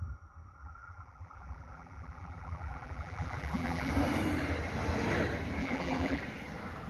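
ATR 110 (Stadler GTW) diesel multiple unit passing over a level crossing: its engine and wheels on the rails grow louder, are loudest about three and a half to five and a half seconds in, then fade as the train runs away.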